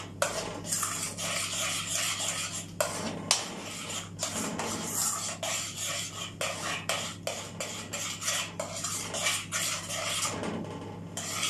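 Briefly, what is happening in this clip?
A spoon stirring and scraping around a stainless steel pot of thickening milk-and-starch cream.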